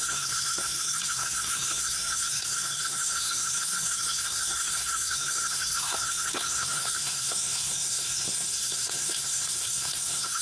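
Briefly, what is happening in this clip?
Steady chorus of night insects trilling in several high, even bands.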